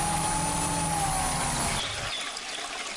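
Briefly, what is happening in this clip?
Water pouring and trickling from a miniature DC-motor-driven water pump model.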